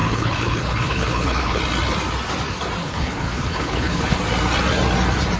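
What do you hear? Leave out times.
Sonalika tractor's diesel engine running steadily under way on the road, heard from on board the moving tractor.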